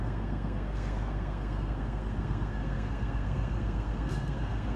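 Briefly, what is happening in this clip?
Diesel engines of an East Midlands Railway Class 222 Meridian running as it pulls slowly into the platform.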